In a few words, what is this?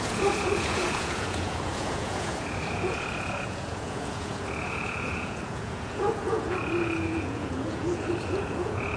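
animal call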